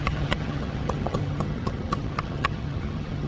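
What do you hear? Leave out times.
A claw hammer tapping lightly on a rock nodule held in the hand, knocking off the clay coating.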